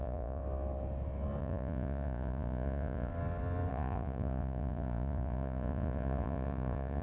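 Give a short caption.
Yamaha MT-10's crossplane inline-four engine under way, running steadily.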